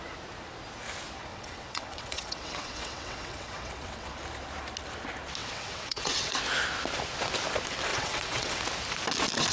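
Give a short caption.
A few sharp knocks of split wood pieces being handled and set down.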